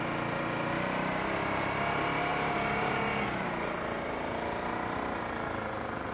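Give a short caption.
Old Vespa-style scooter's engine running as the power for a rope hoist lifting building materials.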